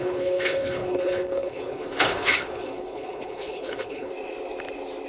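Metal parts of an electric clothes dryer's heater assembly being handled: clicks, rustling and scraping, with two loud scrapes near the middle. Under it runs a steady hum, part of which cuts off about a third of the way in.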